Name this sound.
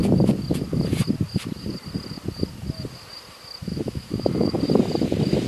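wind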